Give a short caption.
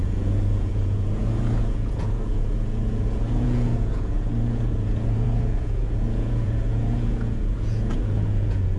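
Land Rover Defender 90's engine running under load as the four-wheel drive climbs a steep dirt track, its note rising and falling now and then with the throttle, heard from inside the cabin.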